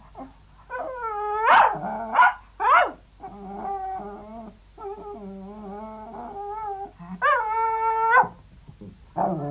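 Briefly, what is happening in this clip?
Sealyham terrier yelping and whining. A held whine opens.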